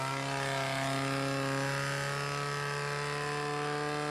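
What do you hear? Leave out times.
Portable fire pump engine running flat out at a steady high pitch while it drives water through the attack hoses.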